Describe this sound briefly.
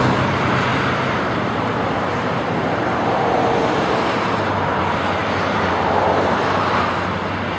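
Canadian Pacific diesel-electric freight locomotives running at low speed.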